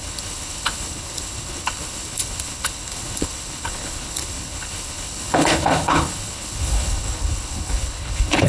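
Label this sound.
clock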